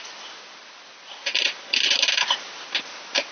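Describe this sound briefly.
Steel etching needle scratching lines into an acrylic drypoint plate: a run of short, sharp scratches.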